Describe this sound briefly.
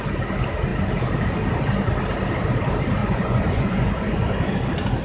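Low, steady rumble of a car's engine running, heard from inside the cabin.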